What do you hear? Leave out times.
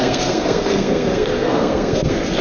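Indistinct chatter of a small group of men greeting each other, with scattered footsteps and knocks of shoes on a hard floor.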